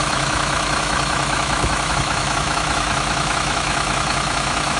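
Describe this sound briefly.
Iveco Irisbus Recreo coach's diesel engine idling steadily, heard up close in the open engine compartment.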